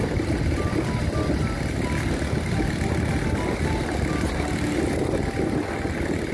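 Steady rumble of vehicle or machinery engines on a construction site, with a faint run of short high notes at changing pitches over it.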